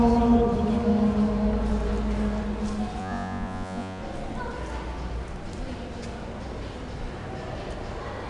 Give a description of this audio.
church with open doors at night, out and inside merge ...